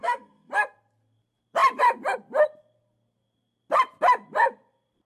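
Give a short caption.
Animal sounds in succession. First come short, sharp bark-like calls, mostly in pairs.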